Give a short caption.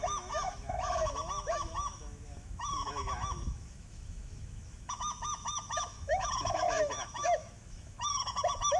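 Birds calling in repeated loud bursts of rapid, honking notes, with lower falling notes in between.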